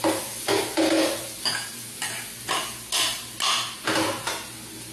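Utensil stirring in a frying pan of sautéing onion and garlic, scraping and knocking against the pan about twice a second. The strokes die away about four and a half seconds in.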